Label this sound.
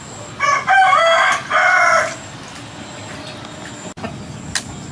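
rooster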